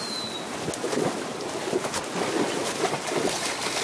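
A bird gives one short whistle falling in pitch near the start, over the steady hiss of a flowing creek and low, irregular rustling.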